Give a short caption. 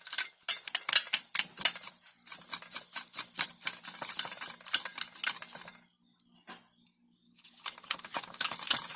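Brush bristles scrubbing dust off a computer power supply's circuit board and aluminium heatsink fins, a fast, dense clatter of scratchy clicks in spells.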